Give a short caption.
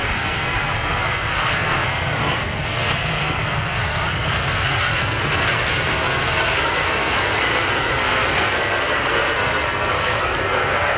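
Large jet airliner on landing approach.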